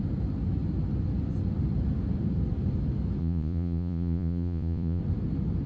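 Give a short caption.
Cabin sound of an Airbus A320-family airliner on final approach: a steady, loud low rumble of engines and airflow.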